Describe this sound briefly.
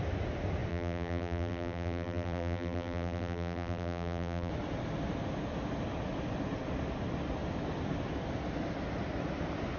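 Pacific Ocean surf breaking on a sandy beach: a steady wash of noise with a deep rumble underneath.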